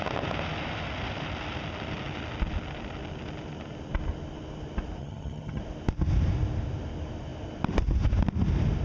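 Aerial fireworks shells bursting: crackling at the start, a few faint pops, a sharp bang about five and a half seconds in, then a cluster of bangs near the end with low rumbling after them.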